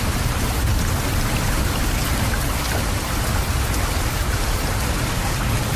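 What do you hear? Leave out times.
Steady rain: an even hiss with scattered faint drop ticks over a low rumble.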